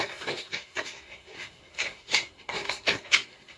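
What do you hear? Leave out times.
Hand back saw cutting across a thick fallen tree branch in rapid back-and-forth strokes.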